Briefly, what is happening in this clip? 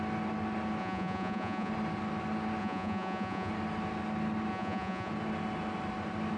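A steady mechanical hum with several steady tones over a faint even hiss, unchanging throughout.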